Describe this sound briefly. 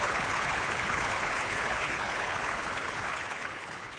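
Audience applauding steadily.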